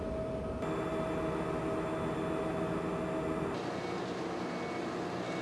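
Steady drone of ship engine-room machinery with a steady tone running over it. The tone stops about three and a half seconds in, leaving the drone alone.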